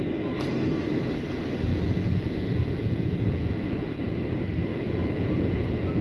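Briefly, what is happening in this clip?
Cabin noise of a twin-engined jet airliner in flight: the steady roar of the turbofan engines and airflow, with a faint steady high whine.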